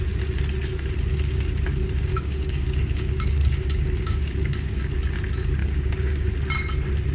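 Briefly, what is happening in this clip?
Beaten egg cooking in a buttered non-stick frying pan over low heat, sizzling gently, with scattered small clicks from chopsticks and utensils against the bowl and pan.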